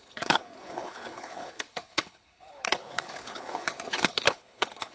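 Skateboard wheels rolling on a concrete bowl, with several sharp clacks of the board and trucks striking the coping and concrete, about half a second in, near two seconds, and a cluster near the end; a short lull comes near the middle.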